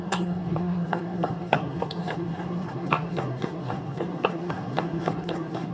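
Spoon beating thick besan (gram-flour) batter in a stainless steel bowl: faint clicks and taps of the spoon against the bowl, unevenly spaced, about three a second, over a low steady hum.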